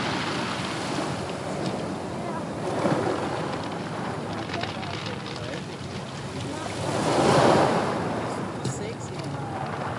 Soundscapes > Nature
Nice - Seaside, Waves Crash, Laughter
Recorded on an iPhone SE.